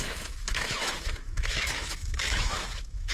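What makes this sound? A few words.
footsteps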